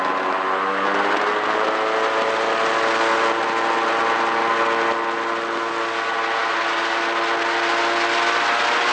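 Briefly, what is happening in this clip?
Airboat engine and propeller running at speed, a loud steady drone.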